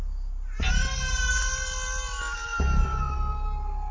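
A long, drawn-out animal cry that slowly falls in pitch for about two seconds, followed by a thinner, steady held tone near the end.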